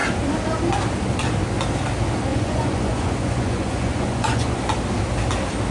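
Spoon clinking and scraping against a plate as someone eats: sharp, irregular clicks, a quick cluster of about five, then three more after a short pause.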